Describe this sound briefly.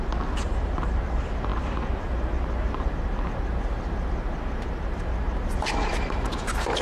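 Tennis balls struck by rackets and bouncing on a hard court, in three short runs of sharp pops, over a steady low hum.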